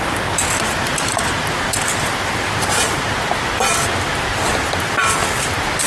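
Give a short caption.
Toasted breadcrumbs scraped with a wooden spatula out of a pan into a metal mug: faint, scattered scrapes and clicks, with the odd short ring as the pan touches the metal mug.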